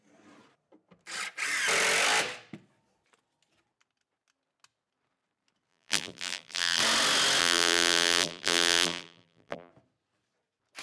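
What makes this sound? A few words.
cordless drill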